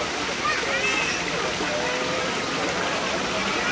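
Steady rushing of flowing water from a natural hot spring, with faint voices in the background.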